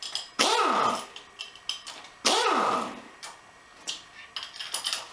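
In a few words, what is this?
impact wrench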